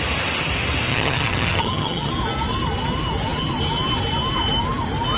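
Dense hiss of heavy rain and running floodwater, then, after a sudden change about one and a half seconds in, an emergency-vehicle siren wailing up and down about twice a second over rain and traffic noise.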